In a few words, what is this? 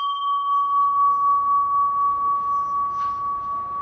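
metal target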